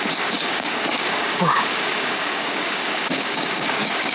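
Small hand pick digging into loose, dry soil: short gritty strikes and scrapes, in a quick cluster in the first second and again from about three seconds in.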